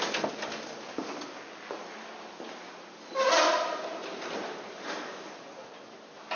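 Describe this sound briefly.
Elevator machinery humming steadily while the car travels.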